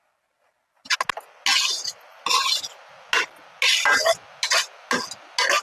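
A metal spoon stirring thick spinach gravy in a metal pan, about eight short scraping strokes with clinks against the pan, starting about half a second in.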